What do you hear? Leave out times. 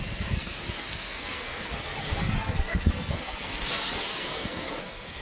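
Small waves breaking and washing up on a sandy shore, with wind gusting across the microphone in low rumbling buffets.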